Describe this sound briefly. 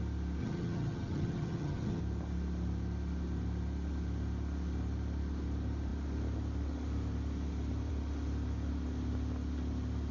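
The motor of a small camo-painted duck boat running steadily under way, a loud, unbroken low drone.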